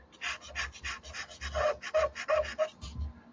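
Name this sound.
pastel drawing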